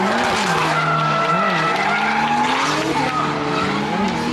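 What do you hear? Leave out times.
A drift car's engine revving up and down over and over as it slides sideways through the corners, its tyres skidding.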